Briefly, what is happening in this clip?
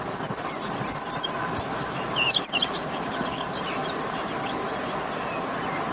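Male whinchat singing one short, scratchy phrase: a rapid run of high ticking notes.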